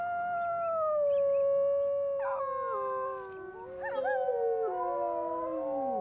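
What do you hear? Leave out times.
Arctic wolves howling.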